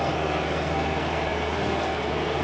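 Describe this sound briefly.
Massey Ferguson 385 diesel tractor engine running hard under heavy load, pushing a pile of sugarcane trash with its front wheels lifted and black smoke at the exhaust.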